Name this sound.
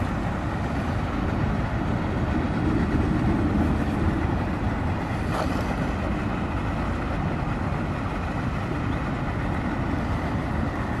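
ambient noise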